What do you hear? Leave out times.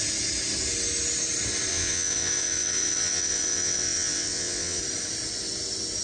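A long exhaled 'sss' hiss, the Qi Gong healing sound for the lungs, drawn out on one breath.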